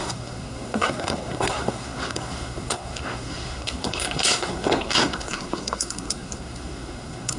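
Handling noise: scattered sharp clicks and knocks, with short bursts of rustling about halfway through, over a low steady hum.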